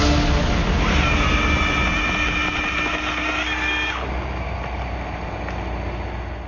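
A machine's engine running steadily with a held tone. About four seconds in the sound thins, then fades and cuts off shortly before the end.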